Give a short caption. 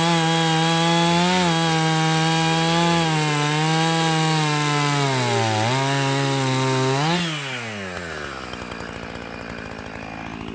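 Two-stroke chainsaw cutting firewood at full throttle, its pitch dipping and recovering under the load of the cut.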